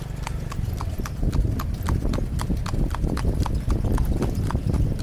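Marwari horse's hooves clip-clopping on asphalt at a brisk, even trot, about three to four beats a second, as it pulls a tanga cart.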